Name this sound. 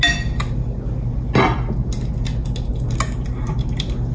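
dishes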